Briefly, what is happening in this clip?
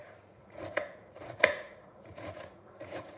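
Kitchen knife shredding a head of cabbage on a wooden chopping board: an uneven series of crisp cuts, each knocking on the board.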